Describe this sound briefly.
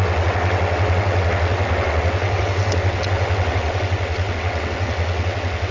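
Diesel train engine giving a steady low throb, slowly fading as the train moves away.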